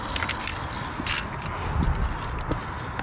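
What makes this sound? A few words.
carabiner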